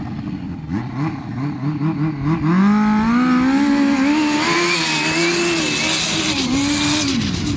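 Turbocharged snowmobile engine revving in short blips, then pulling hard as the sled launches about two and a half seconds in. The engine note climbs and stays loud for several seconds, then eases off near the end.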